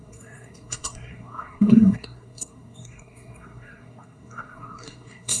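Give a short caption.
Eating sounds at a glass plate: a metal fork clinking and scraping on the glass, with soft chewing of lettuce.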